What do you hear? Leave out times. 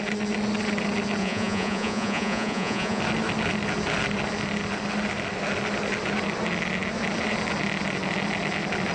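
Brushless SunnySky motors and propellers of a 500mm drone in flight: a loud, steady hum with many overtones, picked up through the camera on its vibrating frame. The owner says it sounds like a tractor.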